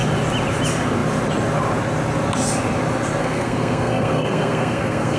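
A steady low mechanical hum, as from a kitchen fan or motor, with faint high bird chirps now and then and a single small click near the middle.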